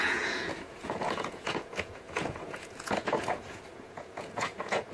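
Irregular small clicks and crackles of something being handled close to the microphone, after a short breathy hiss at the start.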